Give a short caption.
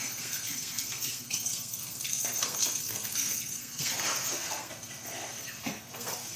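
Silicone spatula stirring sticky slime in a plastic tub: soft wet squelching and scraping, swelling briefly a few times over a faint steady hiss.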